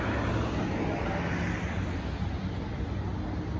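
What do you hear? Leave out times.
City road traffic: cars passing on a multi-lane street, a steady rush of engine and tyre noise.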